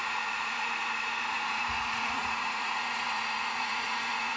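Harbor Freight heat gun running steadily, blowing hot air to shrink heat-shrink tubing over a soldered wire connection: an even blowing rush with a constant low hum.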